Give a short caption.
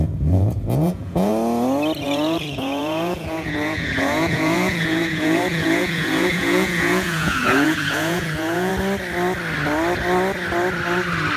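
BMW M3 E36's straight-six engine revving hard and over and over while drifting, with the tyres squealing through long slides.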